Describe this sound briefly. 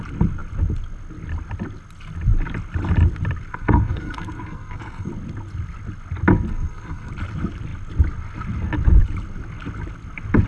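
Choppy water slapping and splashing against a sea kayak's hull, heard from the bow deck.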